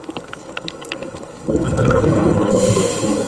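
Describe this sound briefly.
A scuba diver breathing through a regulator, taking four breaths.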